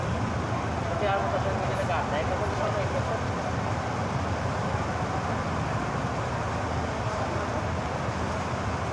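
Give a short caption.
Steady street traffic noise with indistinct voices in the background.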